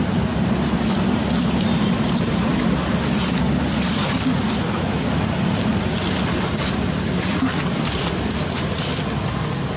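Steady low outdoor rumble, like distant engine hum or wind on the microphone, with scattered short rustles and crackles and one sharp click about three-quarters of the way in.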